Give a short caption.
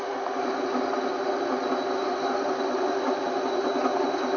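Metal lathe running steadily with a copper pipe turning in it while a flat file is held against the spinning pipe.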